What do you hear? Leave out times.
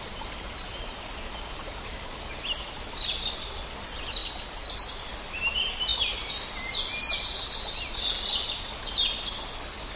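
Small birds chirping in several bursts of quick, high chirps, over a steady background hiss.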